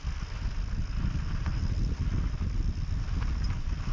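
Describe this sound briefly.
Mountain bike rolling down dry dirt singletrack: wind rumbling on the microphone, tyres crunching over loose gravel, and the bike rattling.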